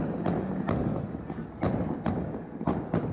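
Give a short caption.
A steady hiss.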